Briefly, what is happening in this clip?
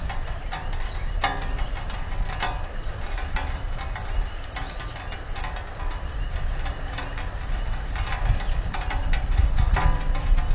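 Steady rain falling on the nest and the camera housing: an even hiss with many scattered sharp drop ticks, a few louder than the rest, over a low rumble.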